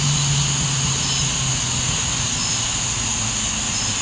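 Low steady drone of a passing engine that slowly sinks in pitch and fades, over a steady high hiss; a single sharp click comes right at the end.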